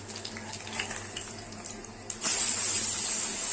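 Ghee sizzling under a wheat-flour banana pancake in a frying pan. About two and a half seconds in, the sizzle turns suddenly louder as the pancake is flipped and its raw side lands in the hot ghee.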